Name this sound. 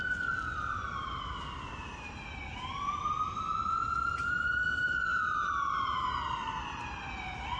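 siren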